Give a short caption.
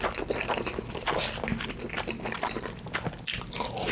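Close-miked eating: wet chewing and mouth clicks of a person eating Spam and black bean instant noodles.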